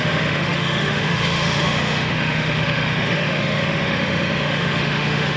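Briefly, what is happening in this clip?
Mahindra compact tractor's diesel engine running steadily while it works its front loader into a manure pile.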